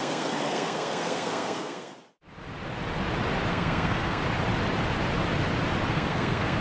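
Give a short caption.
Steady rush of falling and running water.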